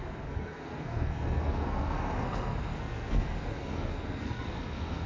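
Outdoor road traffic noise: a steady low rumble that swells about half a second in. A single dull thump comes about three seconds in.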